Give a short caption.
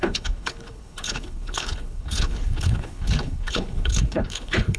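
Hand tools at work on the transmission mount bolts.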